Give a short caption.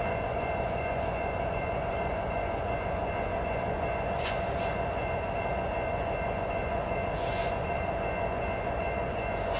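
CN diesel locomotives standing and idling: a steady low engine rumble under a constant multi-tone whine. A few short sharp clicks break in.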